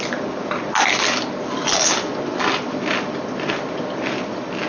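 Corn tortilla chip being bitten and chewed: a sharp crunch about a second in, a second crunch about a second later, then quieter crunches of chewing.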